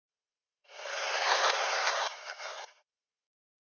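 A transition effect built from a time-stretched crash cymbal, run through bit reduction, auto-pan, reverb and delay with its low end cut. It swells in about a second in, with falling tones running through it, and dies away in a few delay repeats just before the three-second mark.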